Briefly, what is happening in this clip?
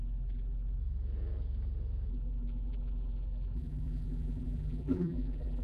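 The 1990 Mitsubishi TP Magna's 2.6-litre four-cylinder engine held at high revs in a burnout, its driven wheels spinning on dry grass and dirt.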